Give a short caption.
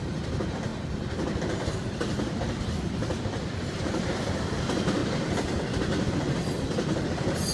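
CSX double-stack container freight train running past a grade crossing, its wheels rolling and knocking steadily over the rails.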